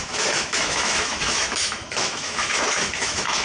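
Cardboard shipping carton being opened by hand: a string of short crackles, scrapes and knocks.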